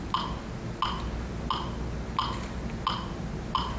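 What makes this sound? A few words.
percussion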